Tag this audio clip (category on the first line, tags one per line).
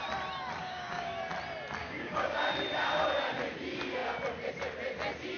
Soundscapes > Urban
ALBERDI
BELGRANO
CAB
CELESTE
CLUB-ATLETICOBELGRANO
CORDOBA
FOOTBALL
FUTBOL
PIRATAS
PIRATE
PIRATES-OF-ALBERDI
PUBLIC
SOCCER
STADIUM